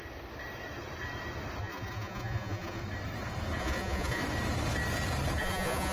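Amtrak passenger train approaching, its rumble growing steadily louder as it nears, with the wheels clattering loudest near the end.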